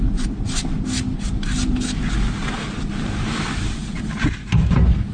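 A gloved hand and a metal tool rubbing and pressing along a soccer boot's rubber sole: a run of short scraping strokes, then a softer rustle. Two loud knocks near the end.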